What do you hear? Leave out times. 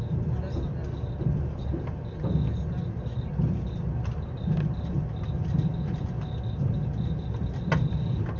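Passenger train running along the track, heard from inside the carriage: a steady low rumble of the wheels.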